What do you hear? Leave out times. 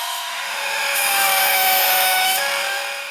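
Workshop woodworking sounds. First a few clicks and knocks as a bench vise is tightened on a wooden strip.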